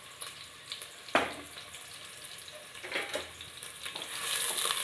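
Chopped onions frying in hot refined oil, a steady sizzle that grows louder about four seconds in. A few short knocks come through the sizzle, around a second in and again around three seconds.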